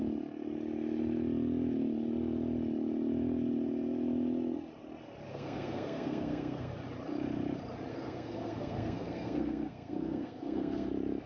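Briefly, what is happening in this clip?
Honda XL250's single-cylinder four-stroke engine running under way, the throttle opened and closed again and again, so the engine note repeatedly rises and drops away.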